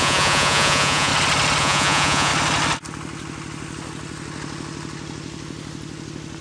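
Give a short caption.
Small single-cylinder diesel engine running steadily at close range with a fast, even chugging as it belt-drives an irrigation water pump.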